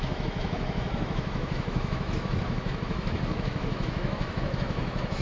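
Steam traction engine running on the belt, driving a sawmill through a long flat drive belt: a steady, rapid low mechanical beat. Near the end a brighter, higher sound comes in over it.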